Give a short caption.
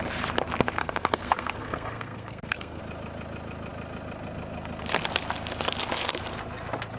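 A car engine idling steadily under four separate bursts of crunching and cracking as a tyre rolls slowly over and crushes vegetables (a long gourd and cucumbers) and a snack packet. The last burst ends in one sharp pop, the loudest sound.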